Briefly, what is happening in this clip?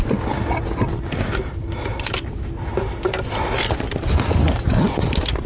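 Irregular scraping, rustling and clicks of a climber moving up a rock face.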